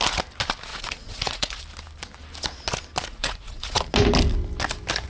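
Tarot deck being shuffled by hand: a run of quick card flicks and rustles, with one louder low thump about four seconds in.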